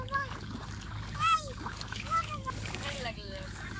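A young child's voice giving several short, high-pitched calls without clear words, the loudest about one and a half seconds in, over splashing of feet wading through shallow river water.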